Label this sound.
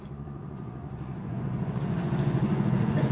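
vehicle engine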